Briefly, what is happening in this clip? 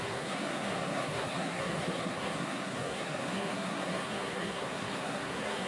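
John Deere S780 combine harvesting corn.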